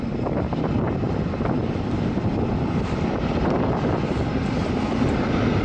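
Steady rumble of jet aircraft noise around the airport apron.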